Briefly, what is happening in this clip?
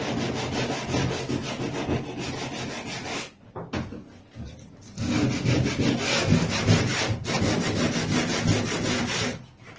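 Wood being sanded.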